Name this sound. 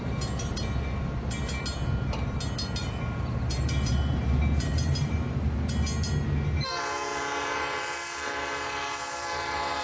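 train horn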